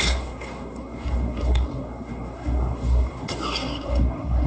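Metal spoons scraping and clinking against dinner plates while two people eat, with a sharp clink just after the start and another clatter about three and a half seconds in. Soft low thuds repeat in between.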